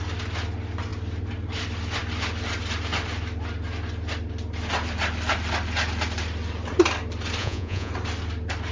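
Baking paper crinkling and rustling in quick runs as it is unrolled from its roll and handled, with one sharp snap about two-thirds of the way through. A steady low hum runs underneath.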